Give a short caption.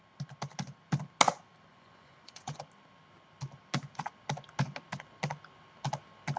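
Computer keyboard typing: irregular keystroke clicks in short runs.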